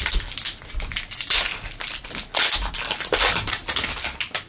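Foil wrapper of an Upper Deck Marvel Ages trading card pack being torn open and crinkled by hand: an irregular run of sharp crackles and rustles, loudest about a second and a half and about two and a half seconds in.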